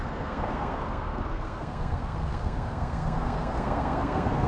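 Steady street traffic noise: cars running on the road alongside, with a low rumble throughout.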